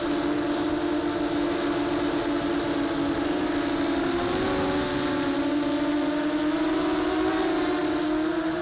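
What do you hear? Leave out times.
Babybeast v2 brushless motors spinning 6-inch propellers on a small FPV racing quadcopter, recorded close by its onboard camera.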